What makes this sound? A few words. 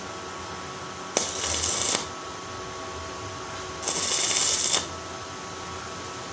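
welding arc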